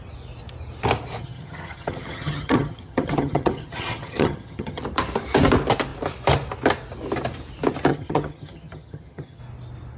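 Irregular clicks, knocks and rattles of rubber hoses, fittings and zip ties being handled in a car's engine bay, over a steady low hum. Most of the handling falls between about a second in and about eight and a half seconds in.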